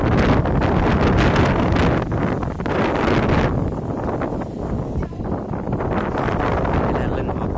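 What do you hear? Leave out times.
Wind buffeting the microphone.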